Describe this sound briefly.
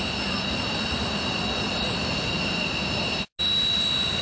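Jet engines of fighter aircraft taxiing at idle: a steady, loud whine with several high, steady tones over a rushing noise.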